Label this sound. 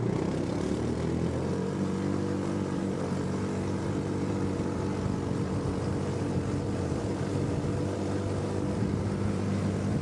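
buggy engine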